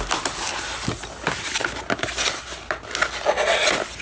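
Hands rummaging in a cardboard shipping box among packing pieces and lifting out a small cardboard box: rustling and scraping with scattered sharp clicks and taps, the loudest near the end.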